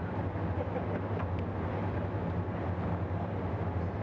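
A steady, loud background hum with an even hiss over it, unchanging throughout, and a few faint light clicks.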